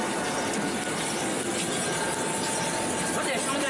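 MG70-8 dough ball divider rounder running: a steady mechanical noise with a thin, steady whine.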